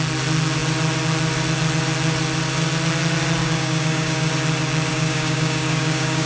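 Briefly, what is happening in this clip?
Quadcopter's four Multistar 2212 920kv brushless motors driving 12x4.2 carbon-fibre props in flight, heard from on board. It is a loud, steady hum of several even tones over a hiss of air.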